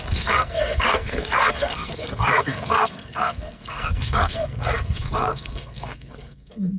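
Golden retriever barking and yipping excitedly in short, quick calls, about two a second, at the sight of another dog. The calls thin out and stop about five and a half seconds in.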